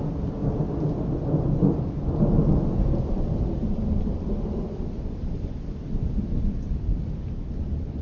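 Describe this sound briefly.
A long, deep roll of thunder over rain falling on water.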